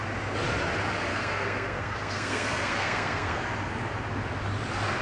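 Ice hockey skate blades scraping and carving on the rink ice, a hiss that swells and fades several times, over a steady low hum.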